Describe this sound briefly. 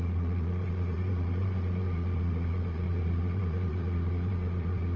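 Steady low machine hum of a glass-walled elevator in motion, even in level with a faint constant tone above the hum.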